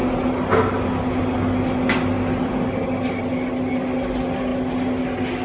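Steady hum inside a KONE EcoDisc elevator car during its ride, with a steady low tone and a few faint clicks.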